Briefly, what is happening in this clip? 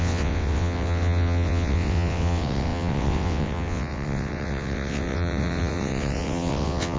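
Road traffic.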